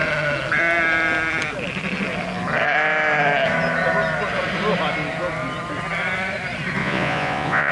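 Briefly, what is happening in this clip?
A flock of sheep bleating, many calls one after another and overlapping, several long and quavering.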